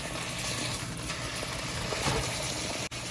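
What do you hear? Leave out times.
Raw ground beef sizzling in hot olive oil as it browns, stirred and broken up with a wooden spoon.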